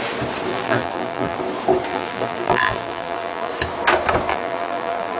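Hotpoint Ultima WT960 front-loading washing machine with its drum turning the wet load, giving a steady low motor hum and irregular soft swishes and knocks. A sharp click comes about two and a half seconds in and a few more knocks about a second later.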